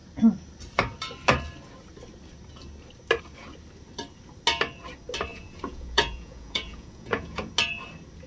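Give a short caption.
Kitchen work clattering in sharp, irregular knocks: a knife on a wooden chopping board, chopped onion scraped off the board into a stainless steel pot, and metal pots and a utensil knocking on a gas hob.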